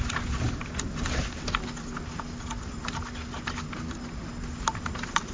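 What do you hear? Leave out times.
Electrical wires and plastic connectors being handled and pushed into an e-bike's down tube, giving scattered light clicks and rattles.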